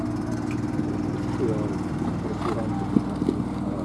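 A motor running with a steady low hum, faint voices in the background, and one sharp knock about three seconds in.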